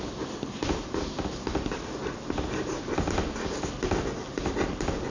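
Chalk writing on a chalkboard: faint, irregular taps and scratches as a line of words is written.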